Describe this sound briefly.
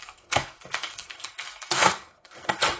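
A soap-sponge pouch being torn open and handled.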